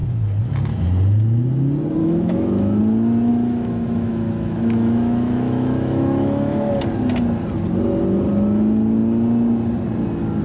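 Audi R8 with an Armytrix exhaust accelerating, heard from inside the cabin: the engine note climbs steeply, holds high for several seconds, dips briefly and climbs again, then falls away near the end. Two sharp cracks come a little past the middle.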